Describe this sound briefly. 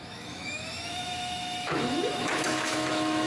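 Pantum P2507W monochrome laser printer starting a print.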